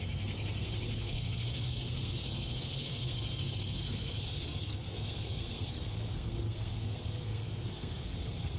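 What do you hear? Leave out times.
Annual cicadas singing.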